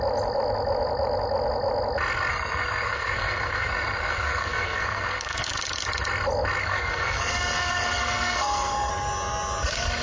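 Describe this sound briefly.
Huina 1592 RC excavator's electric motors whining as the boom, arm, bucket and swing are worked, one after another.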